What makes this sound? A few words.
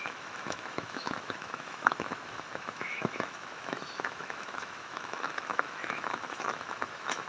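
frog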